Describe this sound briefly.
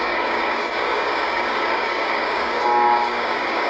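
Shortwave receiver's AM audio while being tuned across the 22-metre broadcast band: steady static hiss, broken by a few brief whistles as the dial passes signals.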